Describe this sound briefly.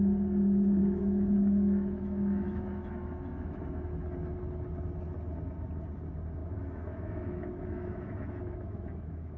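A compact track loader tipping a bucket of limestone riprap onto a barge deck.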